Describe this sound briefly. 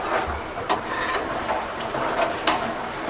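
Metal skimmer clinking and scraping against an aluminium kadai as fried gavvalu are scooped out of hot oil, with several sharp clicks at irregular intervals over a faint sizzle of frying oil.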